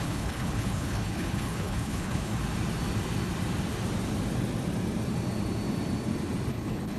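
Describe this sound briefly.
Helicopter in flight: steady, loud rotor and turbine engine noise with a low, even drone.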